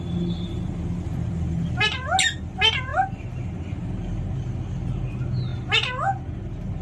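Alexandrine parrot imitating a cat's meow: three quick meows about one and a half seconds in and another about five and a half seconds in, over a low steady hum.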